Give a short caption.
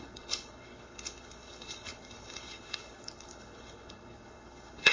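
Plastic cling wrap rustling and crinkling as it is handled and laid around food, with light clicks of kitchen tongs.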